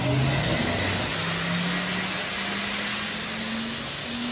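Single-turbo 427ci LS V8 running on an engine dyno: a steady mechanical roar, with a thin high whine that slowly rises in pitch and a low engine note that creeps upward.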